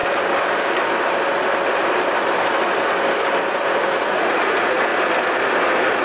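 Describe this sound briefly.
Three-axle double-decker bus running under way, heard close to its engine: a steady drive noise with several whining pitches that shift slightly, and light rattling clicks throughout.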